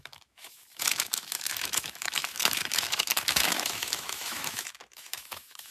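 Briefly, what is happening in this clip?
Packaging crinkling as a stationery haul package is handled and unwrapped.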